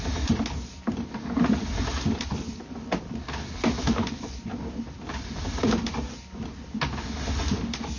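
Irregular clicks and knocks, one or two a second and unevenly spaced, over a low hiss, from a sewer inspection camera's push cable being pulled back.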